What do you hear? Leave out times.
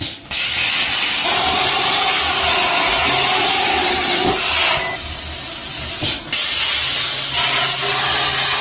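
CNC plasma cutter cutting quarter-inch steel plate: a steady loud hiss of the arc and air, broken off briefly a few times early on.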